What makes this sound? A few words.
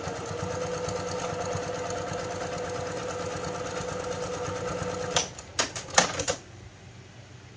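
sewing machine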